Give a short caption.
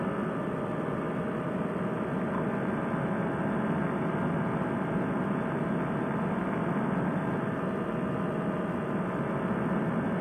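Fresh Breeze Monster paramotor engine and propeller holding a steady cruise throttle in flight, a constant drone mixed with rushing air.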